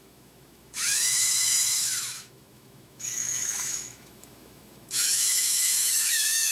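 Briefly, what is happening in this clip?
Small electric servo motors of a LEGO Mindstorms EV3 GRIPP3R robot whirring in about seven separate bursts as it is driven by infrared remote. Each burst rises in pitch as the motor spins up and falls as it stops.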